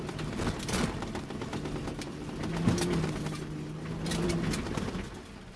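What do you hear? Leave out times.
Ford Bronco Raptor's twin-turbo V6 heard from inside the cab, its pitch rising and falling several times as the throttle comes on and off. Tyres rumble over rutted gravel, with a few knocks as the truck goes over bumps.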